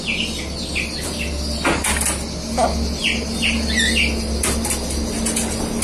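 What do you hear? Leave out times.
Caged birds in an aviary chattering at dusk.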